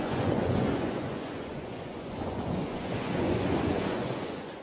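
Ocean surf: waves breaking and washing up the shore, the rush swelling twice, about a second in and again toward the end.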